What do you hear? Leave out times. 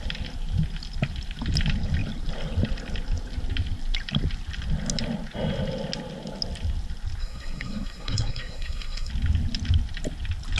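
Underwater sound of shallow rocky sea heard by a camera just below the surface.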